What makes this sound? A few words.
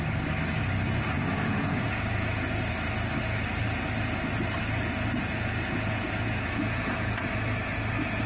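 machinery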